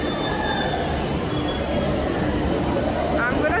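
Steady, dense din of an indoor amusement arcade: machine and ride noise with faint steady tones, and a voice coming in near the end.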